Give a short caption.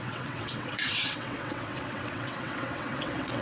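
Spoon and fork clinking and scraping on a plate while eating: irregular sharp clicks and short scrapes.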